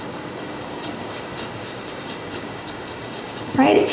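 Pen writing on paper: faint, short strokes.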